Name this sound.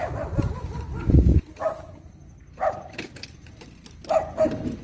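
dog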